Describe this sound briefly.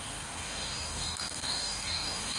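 Songbirds chirping and singing.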